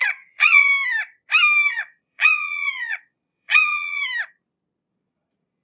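Red-shouldered hawk calling a series of five loud, harsh kee-ah calls. A short first note is followed by four drawn-out calls about once a second, each dropping in pitch at the end.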